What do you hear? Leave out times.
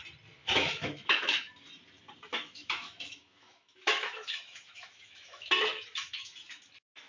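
Plates and steel utensils clattering and knocking against a stainless steel sink as dishes are washed by hand, with the tap running.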